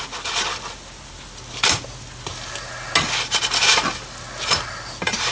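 A spatula scraping and stirring in a nonstick skillet, pushing loose fried cereal crumbs around, with three sharp knocks of the spatula against the pan.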